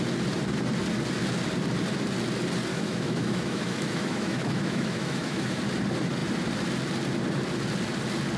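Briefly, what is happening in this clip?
Steady rain on a moving car's windshield and body, mixed with tyre noise on the wet road and a low rumble, heard from inside the cabin.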